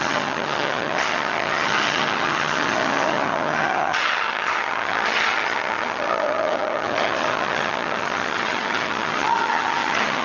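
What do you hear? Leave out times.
Ice hockey play: sharp clacks of sticks and puck and thuds against the boards, over a steady din of skates on ice and spectators' voices.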